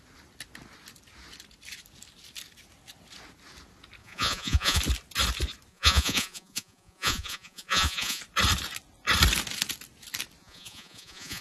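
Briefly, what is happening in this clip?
A ferro rod struck hard against the tinder bundle.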